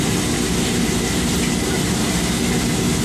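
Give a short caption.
Steady noise of aquarium equipment: a constant rush of circulating water with a low hum from the pumps.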